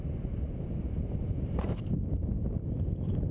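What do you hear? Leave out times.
Wind buffeting the camera's microphone during paraglider flight: a steady, fluctuating low rumble of airflow, with a few brief sharp clicks.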